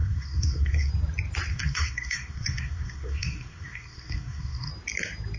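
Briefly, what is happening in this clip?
A cat crunching dry kibble: irregular crisp crunches while it chews.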